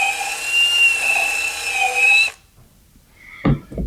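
Cordless drill spinning a brass wire brush inside a Kohler Command engine's cylinder head, scrubbing out buildup: a steady high motor whine that wavers slightly with load and cuts off suddenly about two and a half seconds in. Two short knocks follow near the end, the first the loudest sound.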